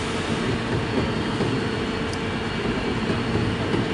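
Laboratory two-roll open mixing mill running steadily: its motor and gear drive make a continuous hum with a steady tone as the rolls turn, working a soft PVC compound between them.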